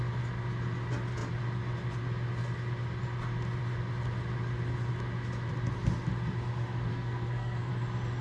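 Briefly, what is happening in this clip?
A running machine gives a steady low hum with a few fixed tones, never changing. A few faint light clicks come through it here and there.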